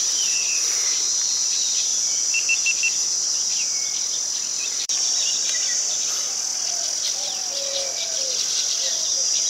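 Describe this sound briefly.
Steady high-pitched chorus of insects.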